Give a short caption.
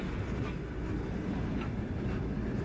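Coaches of a Russian long-distance passenger train rolling past at speed: a steady rumble of wheels on rails with frequent sharp clacks as the wheels cross the rail joints.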